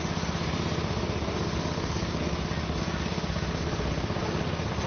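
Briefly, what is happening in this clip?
Motor-driven pepper grinding mill running steadily while peppercorns are fed through its hopper.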